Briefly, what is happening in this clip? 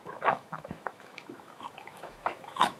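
A person eating luosifen (river snail rice noodles) close to a clip-on microphone: wet chewing and crunchy bites in quick, irregular clicks and crackles.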